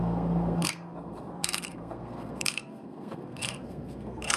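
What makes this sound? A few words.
knife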